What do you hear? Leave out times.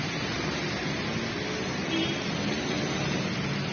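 Heavy rain falling steadily on the road and pavement, with traffic running through it. Two short beeps.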